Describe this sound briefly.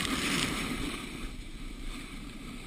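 Snowboard sliding and carving over groomed snow, a continuous scraping hiss mixed with wind rushing over the camera microphone.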